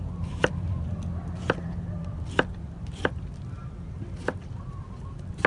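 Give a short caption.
Kitchen knife slicing cucumber on a wooden cutting board.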